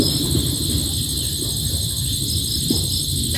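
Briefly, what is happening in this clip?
Crickets and cicadas at dusk.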